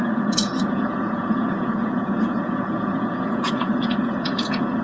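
Steady low room noise with a few faint clicks, like ice shifting in a stainless steel tumbler as iced coffee is sipped.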